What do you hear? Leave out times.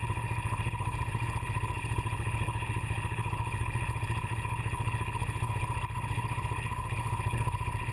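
Ducati motorcycle's V-twin engine running steadily.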